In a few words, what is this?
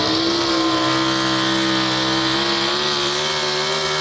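truck engine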